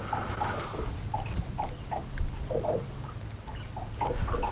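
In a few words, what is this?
water splash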